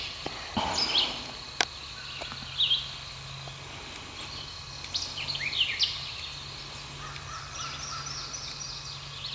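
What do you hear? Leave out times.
Birds chirping in short calls over a steady low hum.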